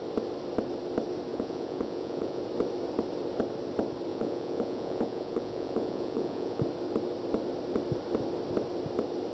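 Marker pen tapping dots onto a whiteboard, short even taps about two to three a second, over a steady hiss and hum from the recording.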